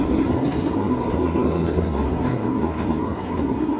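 Inside a 415 series electric train's motor car running at speed: the MT54 traction motors hum at a steady pitch over the rumble of the wheels on the rails.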